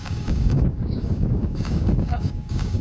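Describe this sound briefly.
Handheld ghost-hunting communication device (spirit box type) playing choppy static through its speaker, with rapid irregular bursts of hiss cutting in and out and a faint steady tone underneath.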